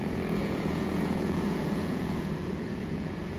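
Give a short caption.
Quarter midget race cars' small single-cylinder Briggs & Stratton Animal engines running at racing speed.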